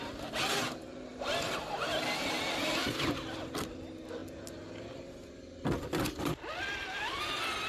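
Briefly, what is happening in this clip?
Electric motor and geared drivetrain of a scale RC rock crawler whining in repeated surges as it crawls up a rocky slope.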